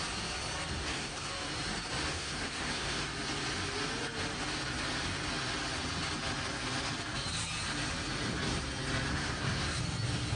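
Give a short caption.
Steady, loud rushing noise spread evenly from low to high pitch, with no clear tone or rhythm.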